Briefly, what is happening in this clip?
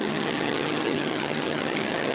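Ocean surf washing steadily onto the beach.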